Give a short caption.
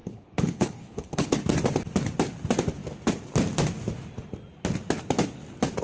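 Professional fireworks display.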